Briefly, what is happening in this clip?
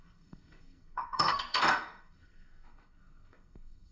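Glass dishes clinking. A small glass dish knocks the rim of a large glass mixing bowl with a short ringing clink.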